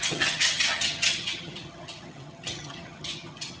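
Dogs' claws clicking on a wooden floor: a quick run of light taps, several a second, thickest in the first second and a half and thinning out after.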